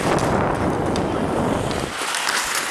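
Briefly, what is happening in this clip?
Ice skate blades scraping and hissing on the ice under a skating player, with a few sharp clicks.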